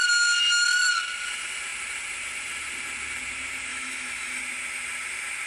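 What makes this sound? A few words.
model train horn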